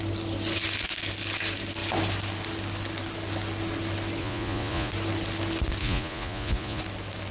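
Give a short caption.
Egg-coated flatbread shallow-frying in oil on a flat tawa, sizzling and crackling with scattered pops and spatula clicks.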